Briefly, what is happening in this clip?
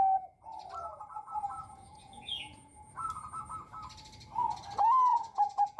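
Male zebra dove (Bangkok-type perkutut) cooing.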